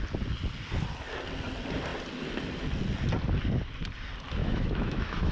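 Wind buffeting the microphone of a mountain-bike camera riding fast down a dirt trail, over a steady rumble of knobby tyres on dirt, with a few short knocks from the bike over bumps.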